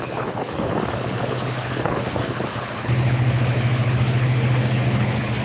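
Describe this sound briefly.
Steady rush of river water pouring over a weir, with a low, steady engine hum over it for much of the time.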